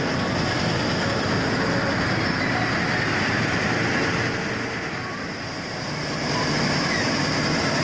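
New Hira 985 combine harvester running close by as it cuts wheat: a loud, steady mechanical noise of engine and threshing machinery, easing off briefly a little past the middle.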